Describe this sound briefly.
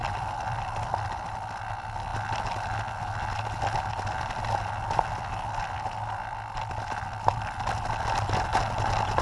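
Mountain bike descending a rocky dirt trail: tyres rolling over dirt and stones, and the bike rattling with sharp knocks over bumps, under a steady hum.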